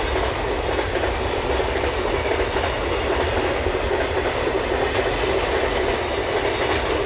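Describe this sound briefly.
Container flatcars of a freight train rolling past with a steady clatter of wheels on the rails.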